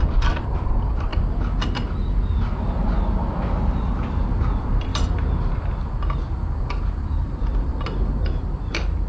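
Wrench working a tight nut on a sawmill's chain-drive sprocket: scattered metal clicks and clanks, about half a dozen over several seconds, as the nut is worked loose.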